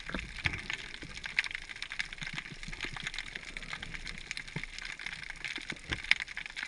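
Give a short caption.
Muffled underwater sound picked up by a camera held below the surface: water sloshing and gurgling around a swimming snorkeler, with a few low thumps and a fine, steady crackle.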